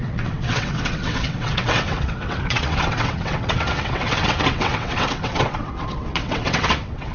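Wrapping paper crinkling and tearing as a paper-wrapped package is opened by hand, with tape being picked and pulled off: irregular rustling crackles, busiest in the middle.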